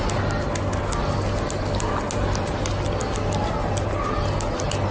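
A kitten licking at the nozzle of a squeezed tube: small, quick, irregular clicks, several a second, over a steady low hum and hiss.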